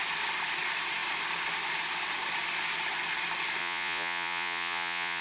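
Cuisinart food processor motor running steadily, blending chickpeas, tahini and lemon juice into a thick hummus purée.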